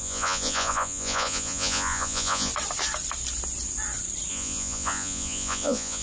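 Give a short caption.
Steady high-pitched insect drone, with scattered light clicks and rustles as a tree branch is handled.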